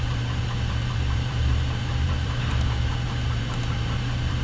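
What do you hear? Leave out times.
Steady low hum with an even hiss behind it and faint, regularly spaced ticks: background machine or electrical noise with no speech.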